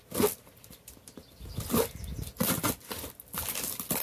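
A cardboard box being cut open with a knife and handled: a string of sharp knocks and scrapes against the cardboard, the loudest about half a second in and another near the middle, with rustling between.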